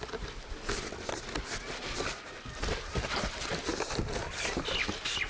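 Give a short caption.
Irregular clicks and rustles of a flattened cardboard box being handled and bent into a curve, with birds chirping.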